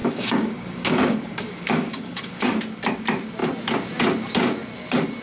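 A large knife chopping a green young coconut on a wooden chopping board, trimming away the husk. It is a rapid series of sharp whacks, about three a second.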